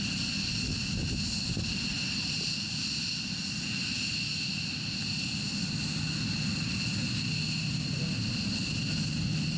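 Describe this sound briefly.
Twin Pratt & Whitney F100 turbofans of F-15 Eagle fighters taxiing, a steady high-pitched turbine whine over a low rumble.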